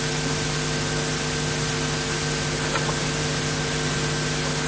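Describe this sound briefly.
Steady low electrical hum with a constant hiss.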